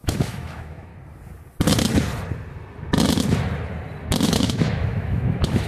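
Daytime aerial fireworks going off: about five loud shell bursts in quick succession, each followed by a rumbling echo, with rapid crackling after some of them.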